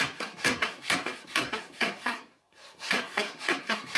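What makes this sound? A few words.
hand plane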